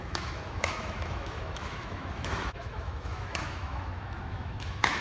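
Badminton rackets striking a shuttlecock, heard as a string of sharp smacks, the loudest about five seconds in, with the thud of players' footwork on the court. Under them runs a steady low hum and faint voices of the large hall.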